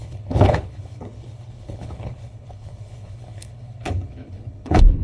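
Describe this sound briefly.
Household knocks and clatter over a low hum: several sharp bangs.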